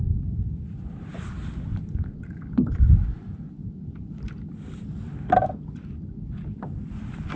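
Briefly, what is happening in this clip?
Water lapping against a plastic kayak hull over a low wind rumble, with a few soft clicks and knocks from the fishing gear.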